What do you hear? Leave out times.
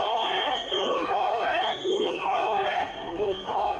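A crowd of protesters shouting together in a repeated rhythm, with a high steady tone sounding over the voices several times.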